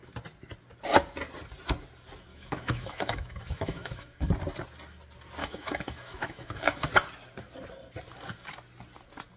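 Cardboard box being opened by hand: flaps and packaging scraping, rubbing and folding, with scattered light knocks.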